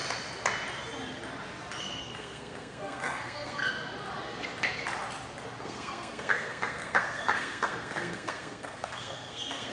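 Table tennis ball clicking off rackets and bouncing on the table in irregular sharp ticks, some with a short ringing ping. There is a quicker run of clicks near the three-quarter mark, over background talk in a large hall.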